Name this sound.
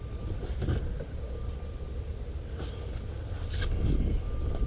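car chime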